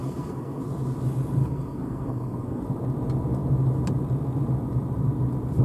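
Low, steady rumble inside the cabin of a Renault Zoé electric car rolling off at low speed: tyre and running noise with no engine note, growing slightly louder.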